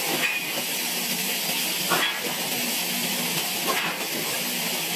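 Forging machinery in a forge shop: a steady hiss with a low hum underneath and a faint knock about every two seconds.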